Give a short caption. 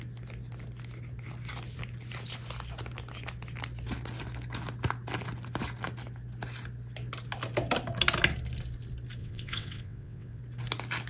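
Plastic food pouches crinkling as they are handled and snipped open with scissors.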